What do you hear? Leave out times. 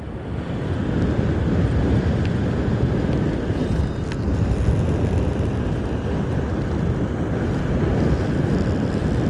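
Wind rush and road noise of a motorcycle ride.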